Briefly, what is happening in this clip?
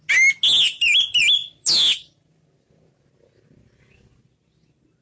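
Orange-headed thrush (anis merah) singing in the relaxed, open ngeplong style: two short phrases of loud, clear whistled notes that slide up and down. The first has five notes and ends in a long falling whistle.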